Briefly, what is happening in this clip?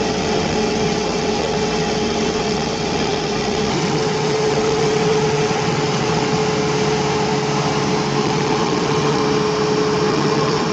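Cessna 172SP's fuel-injected four-cylinder Lycoming IO-360 engine and propeller running steadily in flight, heard inside the cockpit as an even drone with a constant humming tone.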